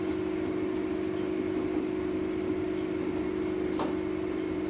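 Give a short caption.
Steady machine hum.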